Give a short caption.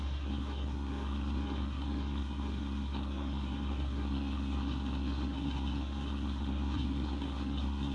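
Jeep Wrangler JK's V6 idling steadily right after a cold start, heard at the tailpipe through a Dynomax Evolution muffler.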